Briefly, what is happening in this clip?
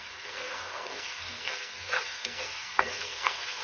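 Masala paste with ground spices frying in oil in a kadai, sizzling, while a steel spatula scrapes and taps the pan as it is stirred.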